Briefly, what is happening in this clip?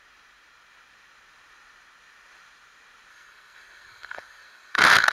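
Waterfall spray pelting the camera.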